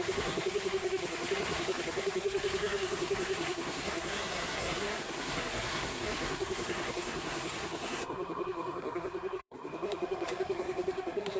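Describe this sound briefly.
Electric air compressor running with a steady hum, under a loud hiss of compressed air from a paint spray gun.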